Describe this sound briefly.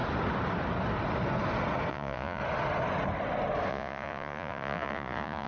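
Scania K400 double-decker coach's rear-mounted diesel engine pulling away under load, its deep note rising and falling in steps.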